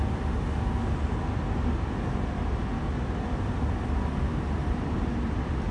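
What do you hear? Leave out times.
Running noise heard inside a Sydney Trains K set double-deck electric train travelling at speed: a steady rumble of wheels on rail, with faint steady whining tones above it.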